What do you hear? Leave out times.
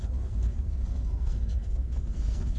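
Steady low rumble of a vehicle driving slowly over a rough gravel and dirt road, heard from inside the cab, with small scattered knocks and rattles from the uneven surface.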